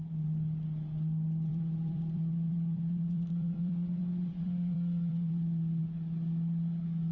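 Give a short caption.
Honda S2000's four-cylinder engine running hard under load, heard from inside the cabin.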